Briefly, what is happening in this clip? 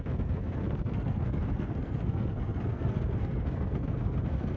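Single-engine light airplane's piston engine and propeller running at takeoff power through the takeoff roll and climb-out, heard from a microphone mounted outside under the wing, with wind rushing over it. The sound is a loud, steady, unbroken rumble.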